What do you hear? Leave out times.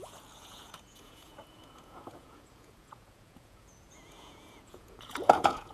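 Ultralight spinning reel being cranked in short spells, with faint clicks and a light whir, while a catfish is fought on light line.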